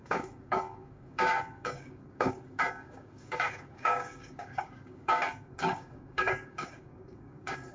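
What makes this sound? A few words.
pot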